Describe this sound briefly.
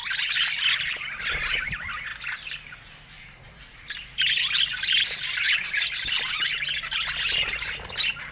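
A flock of budgerigars chattering, chirping and squawking together.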